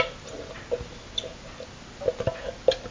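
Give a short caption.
Condensed tomato soup being scraped out of its can with a spatula and plopping into a roasting pan: an irregular run of soft wet squelches and small clicks.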